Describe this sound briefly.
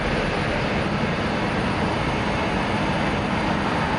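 Boeing 737-800's CFM56-7B jet engines running at taxi power.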